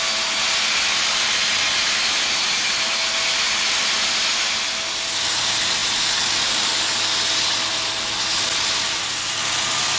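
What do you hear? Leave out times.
Excavator-mounted rock wheel saw cutting a tunnel floor: a loud, steady grinding hiss with a faint steady whine.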